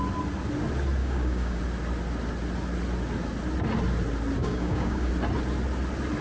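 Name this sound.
skid steer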